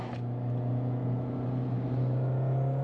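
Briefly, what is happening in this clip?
A car engine accelerating hard at full throttle in a street race.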